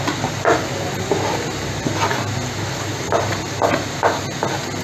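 A few short, light taps of a plate or spoon against a frying pan as leftover dry spice stuffing is tipped from the plate into the pan's masala; about five taps, the loudest about half a second in.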